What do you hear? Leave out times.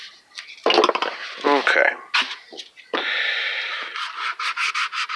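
A steel knife blade being honed on a hand-held sharpening stone.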